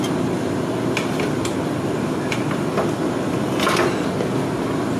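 Light scattered clicks and taps as kittens climb on and paw at a plastic toy car and its door, with a louder short clatter about three and a half seconds in, over a steady low room hum.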